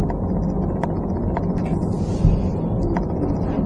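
Steady low room hum with a few faint clicks and a soft bump about two and a half seconds in: quiet handling noise from makeup tools.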